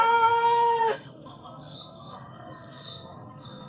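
The long, held final note of a rooster's crow, which cuts off abruptly about a second in. Afterwards, faint chirping of small birds repeats in the background.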